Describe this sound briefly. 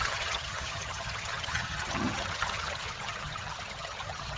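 Pangasius catfish splashing and churning the pond surface as they feed.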